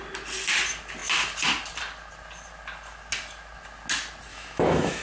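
A camera tripod being opened out: about six sharp clicks and clacks as its legs and locks are handled, with a heavier knock near the end.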